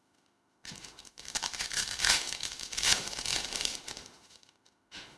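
Foil trading-card pack wrapper crinkling as hands tear it open, a dense run of crackles that starts about a second in, lasts some three seconds and fades out, with one short crinkle near the end.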